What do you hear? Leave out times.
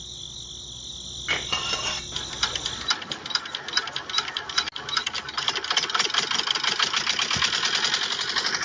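Small model engine running with a rapid, even chugging as it drives belt-driven water pumps.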